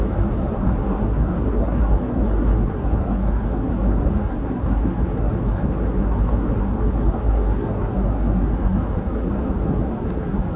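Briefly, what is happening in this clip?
Steady low rumble of a car being driven: road and engine noise with no changes in pitch.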